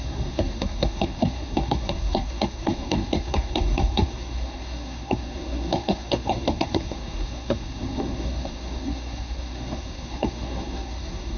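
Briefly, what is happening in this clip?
Stylus tip tapping and dabbing on an iPad's glass screen.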